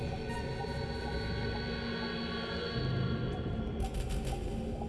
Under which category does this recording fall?
Sound effects > Other